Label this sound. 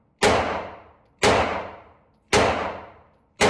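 pistol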